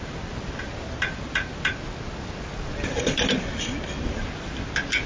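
Gas pump nozzle being handled and hung back on the pump: a few light clicks, then a louder clatter about three seconds in as the nozzle is seated in its holster, and two more sharp clicks near the end.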